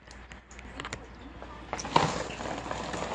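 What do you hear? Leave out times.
Dry cereal rattling as a cardboard cereal box is tipped over a glass bowl and the pieces start pouring in: a few light handling clicks.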